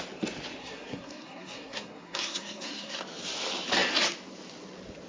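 Hands rustling and scraping in a cardboard box as a bagged motorcycle helmet is handled and lifted out: a couple of light knocks at the start, then bursts of rustling, the loudest about three and a half seconds in.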